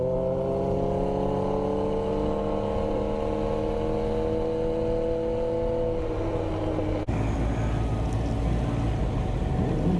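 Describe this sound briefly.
Motorcycle engine accelerating.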